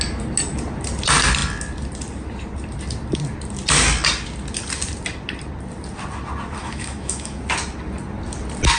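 Katana blade chopping down through wooden chopsticks into a wooden chopping board: three sharp chops, about a second and a half, three and a half and eight and a half seconds in, with a few lighter knocks in between.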